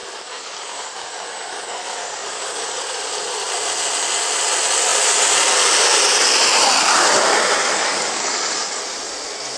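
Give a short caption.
Homemade wooden downhill cart on ball-bearing wheels rolling on asphalt.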